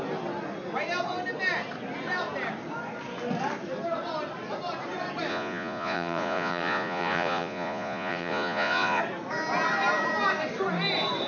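Spectators and coaches talking and calling out at once, many overlapping voices of a crowd in a large hall. A brief high steady tone sounds twice near the end.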